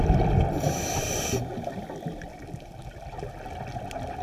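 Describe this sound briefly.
Scuba regulator breathing underwater: three short hissing inhalations through the demand valve, and between them louder low rushes of exhaled bubbles, over a steady low underwater rumble.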